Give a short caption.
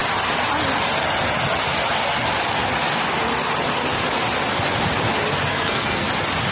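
Heavy rain falling steadily, a dense even hiss.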